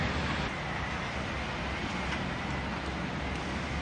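Heavy multi-axle dump truck's diesel engine running as it drives, a steady noisy rumble.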